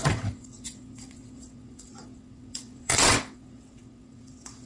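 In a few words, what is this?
handling noise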